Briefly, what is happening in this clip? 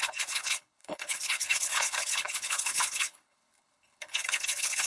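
Rasping, rubbing strokes of an abrasive or scraper worked by hand over wood.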